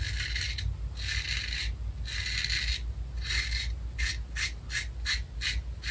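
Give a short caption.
Ever Ready 1914 single-edge safety razor scraping through a day's stubble under lather on the first pass.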